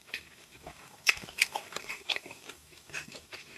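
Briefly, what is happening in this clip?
Close-miked chewing and slurping of egg noodles in gravy: wet mouth sounds with many sharp little clicks and smacks throughout.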